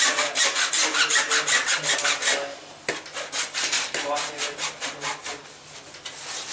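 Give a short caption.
Hacksaw cutting through grey PVC pipe with quick, even back-and-forth strokes.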